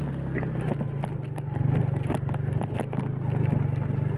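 Small motorcycle engine pulling steadily in first gear up a rough mountain road, with frequent short clicks and rattles from the ride over the uneven surface.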